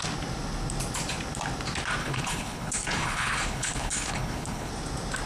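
Keys on a computer keyboard being struck in irregular, scattered clicks, with short pauses between them, as shortcuts are entered during photo editing.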